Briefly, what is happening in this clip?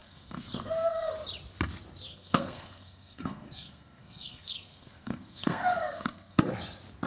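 Tennis ball struck by a racket and bouncing on stone paving, a series of sharp knocks.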